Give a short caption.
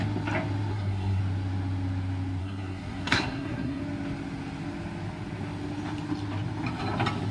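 Komatsu crawler excavator's diesel engine running steadily under load while the steel bucket digs into a bank of earth and rock. Repeated bouts of scraping and knocking come from the bucket teeth striking and dragging through stones.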